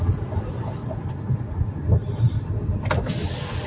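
Steady low rumble of road and engine noise inside the cabin of a moving car, with a short burst of hiss a little after three seconds in.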